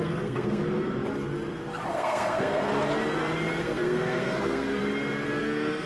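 Race-car engine sound, its pitch climbing in several long sweeps one after another, with a rushing pass-by whoosh about two seconds in.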